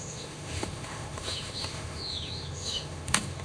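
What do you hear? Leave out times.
Birds calling in short chirps and clucks throughout, chickens among them. Several sharp clicks or taps.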